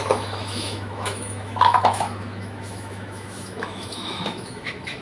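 Light scattered clicks and taps around a wire dog crate and its plastic tray, over a steady low hum, with one short louder sound about two seconds in.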